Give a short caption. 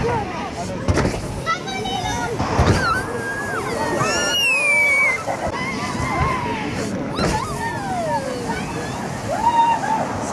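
Children's shouts and squeals over the rushing scrape of an inflatable tube sliding down a plastic-matted tubing slope.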